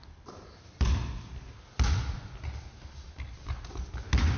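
A basketball being dribbled on a sports-hall floor: loud, echoing thuds about a second in, at two seconds and near the end, with lighter knocks between.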